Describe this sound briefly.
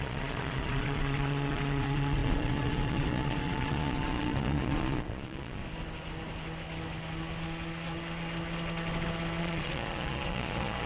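The brushless electric motor of a Graupner Ti Amo radio-controlled model boat running at speed, heard from on board: a steady whine over the rush and spray of water along the hull.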